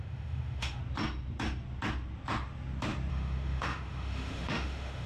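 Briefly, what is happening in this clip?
Heavy butcher's cleaver chopping goat meat and bone on a wooden stump chopping block.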